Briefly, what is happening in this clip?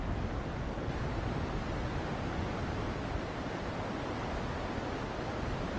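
Steady rush of a waterfall and its cascade tumbling over rocks.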